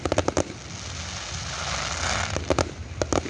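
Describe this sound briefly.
Aerial firework shells bursting in a display: sharp bangs come singly and in quick clusters, with crackling from glittering stars between them and a steady low rumble underneath.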